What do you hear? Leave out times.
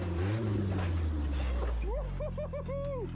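Rock buggy engines running under load and being revved in bursts as the rigs crawl over rocks, the pitch rising and falling with each blip of throttle.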